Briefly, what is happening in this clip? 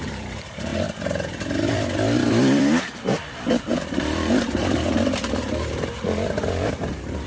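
Enduro dirt bike engine revving hard in repeated rising bursts as it climbs steep dirt and rocks, with sharp knocks scattered between the revs.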